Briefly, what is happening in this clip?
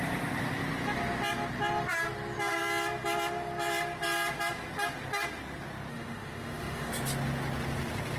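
Diesel truck engines running as heavy trucks drive past.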